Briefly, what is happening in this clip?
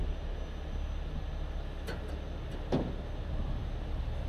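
Heavy rotator tow truck's diesel engine running steadily in a low rumble.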